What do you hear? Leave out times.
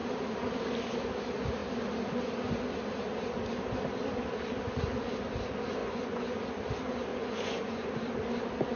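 Honey bee colony buzzing steadily around an open hive, a dense unbroken hum.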